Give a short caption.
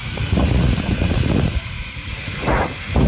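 Strong rushing wind buffeting a handheld phone's microphone during a fast zip-line descent, in heavy irregular gusts under a steady high hiss.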